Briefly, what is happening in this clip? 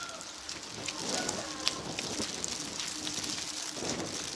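Wet snow and sleet falling on a wet street: a steady patter with many sharp ticks of drops and flakes landing close to the microphone.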